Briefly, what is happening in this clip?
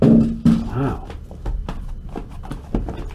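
Shrink-wrapped cardboard card boxes being lifted out of a shipping case and set down on a tabletop: three dull thuds.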